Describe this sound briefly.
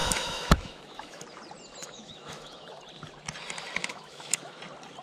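Gentle lapping and flowing of river water. Over it come scattered clicks, knocks and fabric rustle from an angler handling a spinning rod and reel close by.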